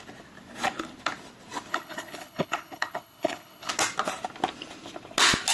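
Black plastic back cover of a Selga-404 pocket radio being fitted onto the case by hand: scattered light clicks and scrapes of plastic on plastic, then one loud snap near the end.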